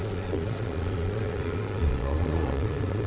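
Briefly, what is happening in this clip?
Cabin sound aboard a 2023 New Flyer XE40 electric bus under way: a steady hum with a constant whine and low rumble, and a few light rattles and ticks.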